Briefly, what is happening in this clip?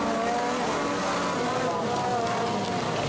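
A pack of autocross cars racing on a dirt track, several engines revving at once with pitches that rise and fall over one another.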